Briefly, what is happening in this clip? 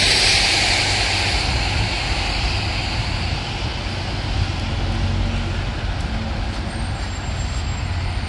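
Traffic on a wet street, a steady low rumble of engines.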